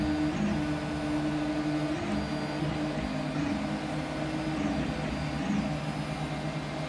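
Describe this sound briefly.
Stepper motors of a home-built CoreXY 3D printer whining while it prints: held tones that jump to a new pitch with each move, over a steady fan hum.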